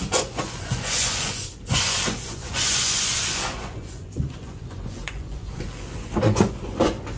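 Handling noise: a small statue head sculpt is rubbed and turned in the hand, with scattered light clicks and knocks. A hiss about a second long, about two and a half seconds in, is the loudest part.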